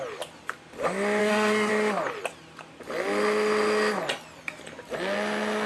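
Stick blender pulsed in hot-process soap batter, blending in raw sugar. Its motor winds down just after the start, then runs in three bursts of just over a second each, rising in pitch as it starts and falling as it stops, with a few clicks between bursts.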